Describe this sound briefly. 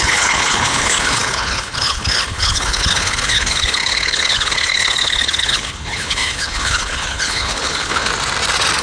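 Small electric drive motor and plastic gears of a Playmobil 5528 RC police car whining as it drives on asphalt, the pitch wavering up and down with the throttle.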